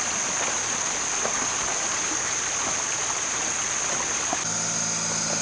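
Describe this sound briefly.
A steady high-pitched insect buzz runs over the rushing water of a rocky stream.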